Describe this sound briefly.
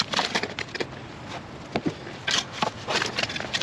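A 12-inch cardboard Sonotube concrete form being handled and worked down into a dug post hole: irregular scrapes and knocks.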